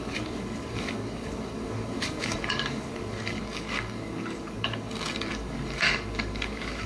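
Seeds and stringy pulp being scraped and plucked out of a halved kabocha squash with a wooden spoon and fingers: soft wet scrapes and scattered clicks, the sharpest about five and a half seconds in.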